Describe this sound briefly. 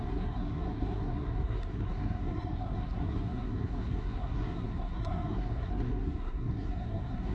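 Racing bicycle ridden at speed: steady wind rush on the microphone with road noise, and a thin steady whine running underneath without a break.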